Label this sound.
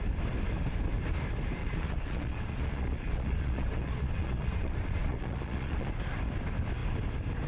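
train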